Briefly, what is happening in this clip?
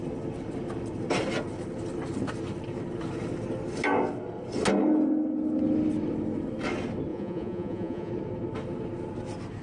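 Tractor-mounted straw chopper running with a steady drone, broken by a handful of sharp metallic knocks.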